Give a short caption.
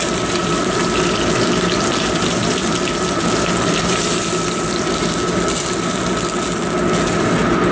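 Sous-vide-cooked striploin steak searing in a hot cast iron skillet: a steady sizzle full of fine crackles and pops.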